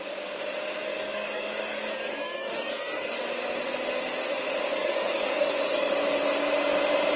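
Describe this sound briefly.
Small gas turbine engine of a Hoss Fly Turbine bar stool running, its high whine climbing steadily in pitch as it spools up. A rushing roar underneath grows louder.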